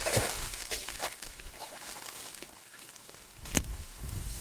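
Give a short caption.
Shallow water splashing and trickling at the edge of a creek.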